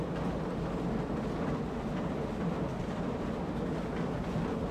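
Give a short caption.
Tractor engine running steadily beside a chain elevator carrying ear corn, the ears rattling and tumbling along it in a dense, continuous clatter.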